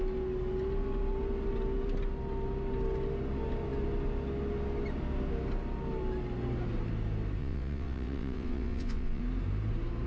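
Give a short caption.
Wheel loader's diesel engine and drivetrain running steadily, heard from inside the cab while it pushes snow with a pusher box.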